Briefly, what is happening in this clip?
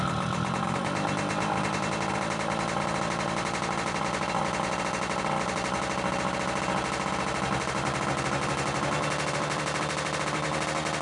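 Yamaha F1ZR's 110cc two-stroke single idling with a fast, steady popping beat while the carburettor's mixture screw is set by turns toward 1.5 turns out.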